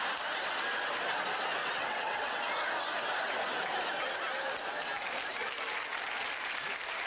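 Studio audience laughing and applauding, a dense steady wall of clapping with laughter mixed in, the clapping standing out more toward the end.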